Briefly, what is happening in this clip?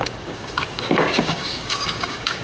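Plastic retaining tabs clicking and snapping as a Volkswagen Jetta's master power window switch pack is pried out of its plastic bezel with a flat blade screwdriver. The clicks are sharp and come singly at irregular intervals, with light scraping of the tool on plastic between them.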